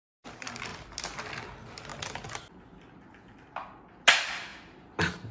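A stretch of light, rattling clicks, then four sharp snaps spaced roughly half a second to a second apart. The loudest snap comes about four seconds in and trails off briefly.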